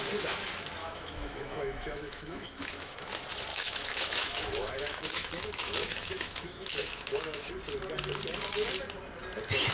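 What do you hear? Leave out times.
Foil wrappers of baseball card packs crinkling and tearing as the packs are opened and the cards handled.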